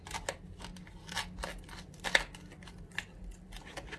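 Kitchen knife cutting through the stalks of a raw cauliflower to separate it into florets: a run of short, crisp, irregular snaps and crunches, the loudest about a second and a half and two and a half seconds in.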